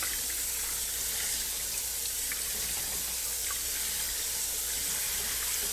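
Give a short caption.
Kitchen faucet running through a fine-mesh strainer of rice into a stainless steel sink, the water splashing steadily as the rice is rinsed.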